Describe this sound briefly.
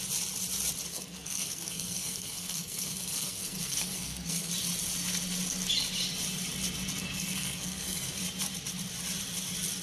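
Gloved hand dredging chicken pieces in a bowl of dry flour: soft patting, pressing and rustling of the plastic glove in the flour, over a steady hiss.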